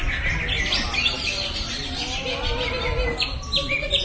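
Caged green leafbirds (cucak ijo) singing over one another: fast runs of chirps and whistled notes, with lower whistles joining in the second half.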